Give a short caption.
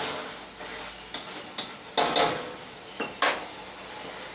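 Metal spatula scraping and clanking against a steel wok while stirring chicken.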